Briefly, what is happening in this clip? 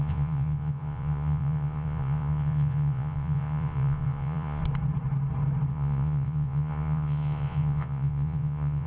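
Steady low rumble of wind buffeting and road vibration picked up by a handlebar-mounted camera on a road bike riding fast downhill.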